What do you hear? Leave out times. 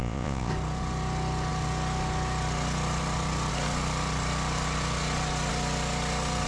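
Hydraulic log splitter running steadily under load while splitting maple rounds.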